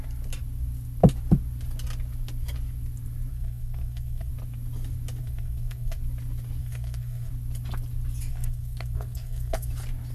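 A clear acrylic stamping block being handled on a craft desk: two sharp knocks close together about a second in, then light scattered clicks and taps. A steady low hum runs underneath.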